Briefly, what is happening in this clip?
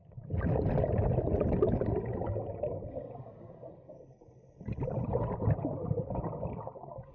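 Scuba diver breathing underwater through a regulator.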